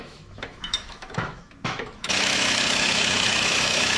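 A few light metal clinks, then about two seconds in an impact wrench hammers steadily for about two seconds, undoing the M16 bolts on the tractor's front frame.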